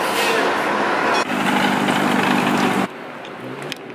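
City street traffic noise. A steady rush of vehicles changes abruptly about one and a half seconds in to a steadier hum with a low drone, then drops quieter near the end.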